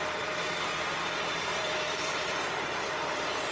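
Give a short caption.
Crawler tractor's engine running steadily as it works.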